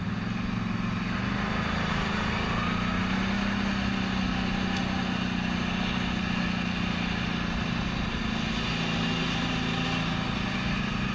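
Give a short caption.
ATV engine heard from on board, running steadily at road speed.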